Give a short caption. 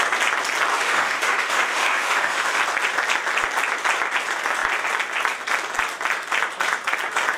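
An audience applauding in a hall.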